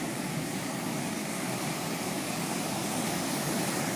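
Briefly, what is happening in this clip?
Ocean surf breaking on the shore.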